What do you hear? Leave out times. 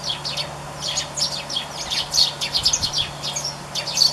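A flock of Eurasian tree sparrows chirping, with many short chirps coming in quick succession and overlapping.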